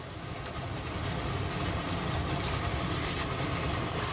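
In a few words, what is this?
chopsticks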